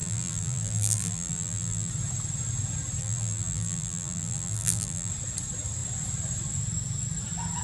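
Steady outdoor background: a constant high-pitched insect drone over a low rumble, with two faint crackles about one and four and a half seconds in.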